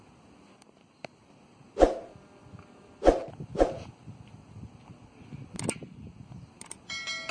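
A dog barking: three sharp barks between about one and a half and three and a half seconds in, and another about five and a half seconds in.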